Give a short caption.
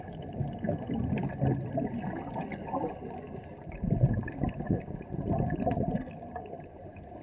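Muffled underwater water noise picked up by a submerged camera.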